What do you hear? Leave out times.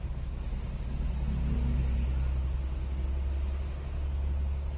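Truck engine running steadily with a constant low drone and road noise, heard from inside the cab while driving.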